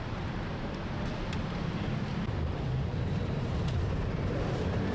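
Street traffic noise: a steady low rumble of passing vehicles, with one engine growing louder near the end. A couple of faint clicks sound over it.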